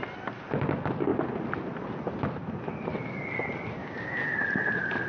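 Fireworks bursting: a quick cluster of sharp bangs and crackles about a second in, then a single bang near the middle. Two high whistles, each falling slightly, follow later.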